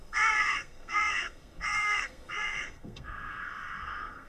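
Recorded crow calls played from a push-button bird sign's loudspeaker: four evenly spaced caws, then a longer, harsher, less pitched call in two stretches.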